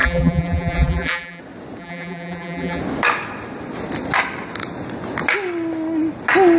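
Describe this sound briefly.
Carved wooden practice swords clacking together as they strike and block, about ten sharp knocks at irregular intervals.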